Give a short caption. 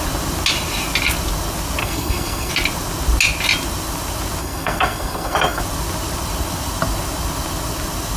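Tomato-chili sauce boiling in a ceramic-coated pan with a steady hiss.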